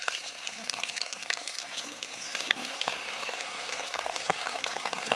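Coated frog pieces deep-frying in a pan of hot oil: a steady crackling sizzle with scattered sharp pops. A rooster's crow tails off right at the start.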